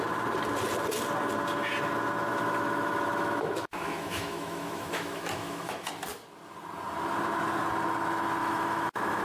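Steady workshop machine hum, with light metallic clicks and clinks as a diesel fuel injector is taken apart and reassembled in a bench vise.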